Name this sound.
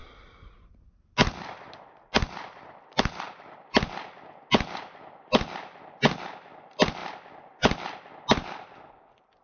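pistol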